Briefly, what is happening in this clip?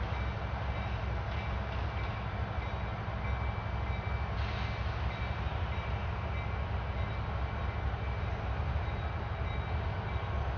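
Diesel-electric locomotives of a freight train's multi-unit lead consist running with the throttle up while the train stands ready to depart: a steady, deep engine drone, with a few faint clicks.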